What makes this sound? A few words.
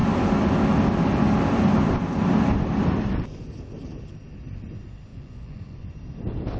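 fire truck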